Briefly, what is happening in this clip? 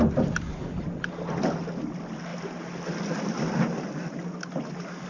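Fishing boat's engine running with a steady low hum, with scattered knocks and clicks from gear on board.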